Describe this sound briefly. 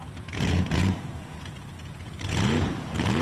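Mud bog truck's engine revving.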